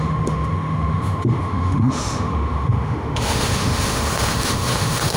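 A few light clicks and knocks as small guitar parts, a humbucker pickup among them, are handled and set down on a table. Then, from a little past halfway, a steady crackly crinkling of plastic packaging.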